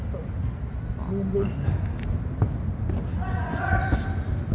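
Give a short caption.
Boxing-glove punches landing in sparring.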